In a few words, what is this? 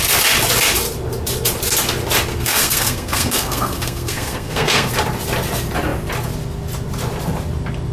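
paper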